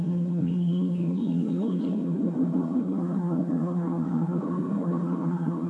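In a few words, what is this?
gong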